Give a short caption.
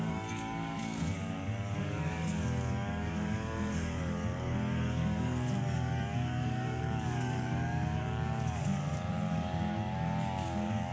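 Backpack brush cutter engine running at high speed while the spinning cutter mows grass.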